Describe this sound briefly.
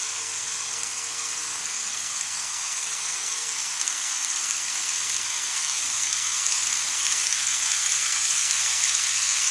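N-gauge model electric trains running on elevated plastic track: a steady whirring hiss of wheels and motors.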